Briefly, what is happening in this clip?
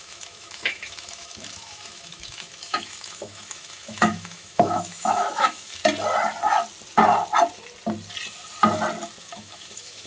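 Hard-boiled eggs frying in a little oil with ground spices in a nonstick pan.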